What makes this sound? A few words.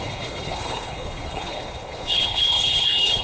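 vehicle horn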